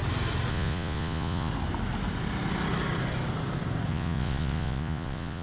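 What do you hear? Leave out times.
Street traffic.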